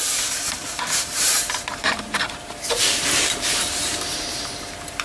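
A wooden stick stirring and scraping thick black acetone-based plastic filler paste in a small cup: soft rubbing and scraping with a few light knocks.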